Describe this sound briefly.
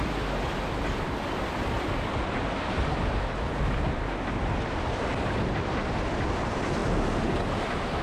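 Whitewater rapids rushing loudly and steadily, heard close at water level, with wind buffeting the microphone.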